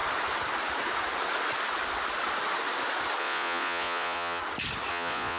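Steady rushing of a shallow creek, with one sharp click about four and a half seconds in.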